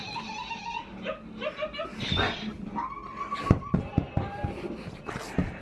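A pug whining in drawn-out, high wavering tones, with a few sharp taps about three and a half seconds in.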